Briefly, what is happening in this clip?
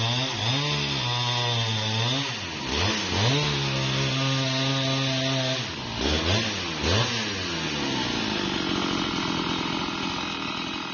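A Husqvarna 395XP two-stroke chainsaw ripping lengthwise through a sengon log, its engine speed wavering as it works under load.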